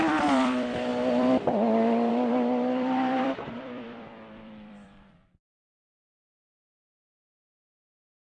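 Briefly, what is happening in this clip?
Open-cockpit sports prototype race car accelerating hard up a hill climb. The engine note rises and drops sharply again and again as it shifts up through the gears.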